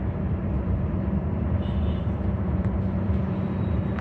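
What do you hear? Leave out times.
Steady low rumble of motor vehicles running, with no clear change.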